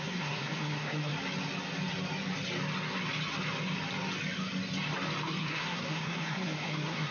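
Bathroom sink tap running steadily while a man splashes water on his face with his hands, with a steady low hum underneath.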